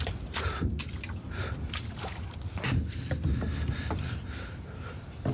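Scuffling and scraping of movement through wooden debris, with many short knocks, over a steady low rumble.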